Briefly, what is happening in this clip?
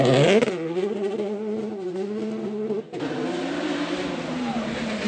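A series of rally cars, among them a Citroën DS3 R5, a Citroën C2 and a Škoda Fabia, passing at speed one after another on a gravel stage. Their engines rev hard, with pitch climbing and dropping sharply through gear changes and throttle lifts, over the hiss of loose gravel and dirt thrown up by the tyres. The sound breaks off abruptly several times as one car gives way to the next.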